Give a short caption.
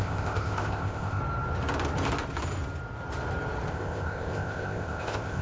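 Inside a Scania Citywide CNG city bus under way: the compressed-natural-gas engine and drivetrain give a steady low rumble, with a thin whine that slowly rises in pitch.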